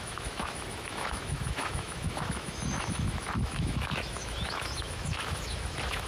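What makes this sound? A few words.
footsteps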